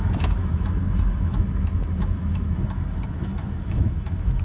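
Car driving, heard from inside the cabin as a steady low rumble, with a regular ticking about three times a second on top.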